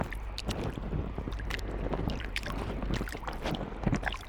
river Drava, Dvorjane - feet playing water, stones, sand, mud, microphones